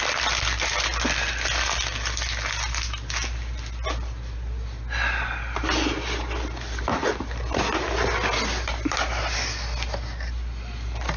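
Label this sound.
paper packaging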